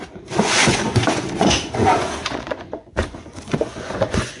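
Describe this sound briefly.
An angle grinder's cardboard box and packaging being opened and unpacked by hand: rustling and scraping with scattered clicks and knocks.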